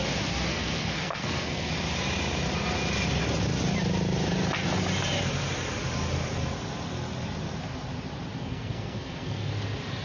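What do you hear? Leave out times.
Street traffic: a steady wash of passing vehicle engines.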